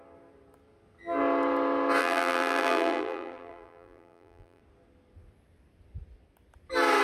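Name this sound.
air horn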